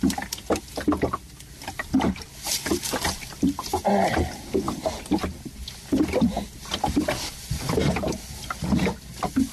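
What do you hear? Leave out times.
Many irregular knocks, thumps and slaps aboard a small fishing boat, over a low steady rumble of water and wind.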